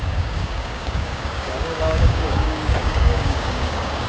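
A Range Rover SUV idling close by, under a heavy, uneven rumble of wind on the microphone, with faint voices in the background.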